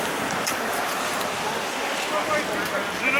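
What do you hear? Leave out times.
Distant shouts and calls of rugby players on the pitch over a steady outdoor noise.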